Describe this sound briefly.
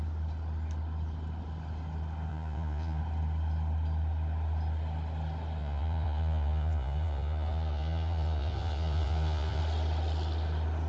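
Steady deep diesel drone from the departing Garib Rath train, which has a WDP-4D diesel locomotive and a generator power car.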